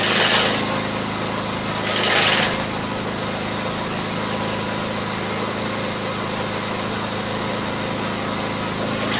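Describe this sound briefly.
Industrial sewing machine at work.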